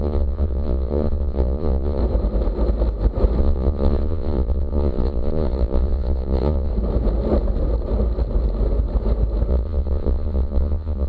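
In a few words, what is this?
wind noise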